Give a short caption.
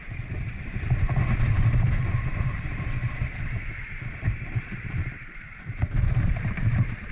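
Mountain bike riding over a rough trail: a steady, uneven rumble with frequent knocks and rattles from the bumps.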